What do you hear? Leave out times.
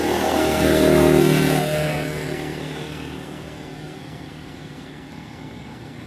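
A motor vehicle driving past.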